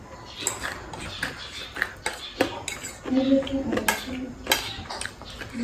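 Metal fork clicking and scraping against a plate, with close-up mukbang eating and chewing sounds; a short low hum about halfway through.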